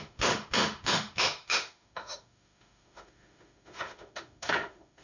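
Claw hammer striking at a door hinge: six sharp taps in quick succession, about three a second, then a few lighter, scattered knocks.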